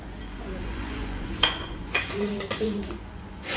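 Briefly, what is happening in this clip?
Ceramic plates being handled and set down, several separate clinks and knocks of ceramic.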